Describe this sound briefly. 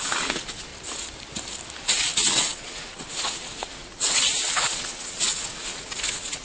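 Footsteps on snow, dry grass and soft soil, coming in irregular clusters of crunching and rustling over a steady background hiss.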